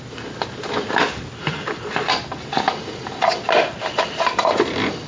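Distributor cap being fitted onto the distributor of a 1994 Toyota Corolla 7A-FE engine by hand, giving a string of irregular clicks and knocks as it is worked into place, the sharpest about one, two, and three and a half seconds in.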